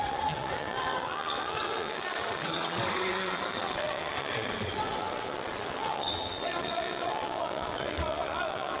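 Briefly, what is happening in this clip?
Basketball dribbling on a hardwood gym floor under a steady din of crowd voices echoing in the hall.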